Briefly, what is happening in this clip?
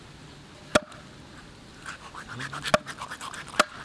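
Cleaver chopping stingray flesh and cartilage on a wooden block: a dozen or so sharp knocks at irregular gaps.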